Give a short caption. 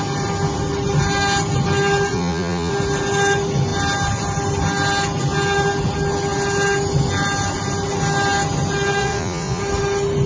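CNC router spindle carving a wood block with a small bit: a steady high whine from the spindle over a rough, ticking cutting noise from the chips.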